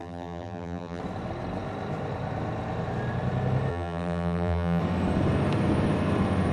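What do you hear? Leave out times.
On-board sound of a 2002 MCI D4000 coach's Detroit Diesel Series 60 diesel engine pulling away and accelerating, growing steadily louder.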